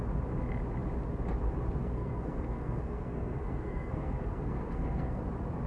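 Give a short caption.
Car driving along a city street: steady engine and tyre rumble, with a few brief knocks scattered through.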